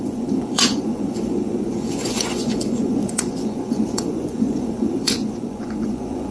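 Small clicks and taps from handling a diecast toy car and a small hand pick: two sharp clicks, about half a second in and about four and a half seconds in, with a brief soft scrape and a few faint ticks between, over a low steady hum.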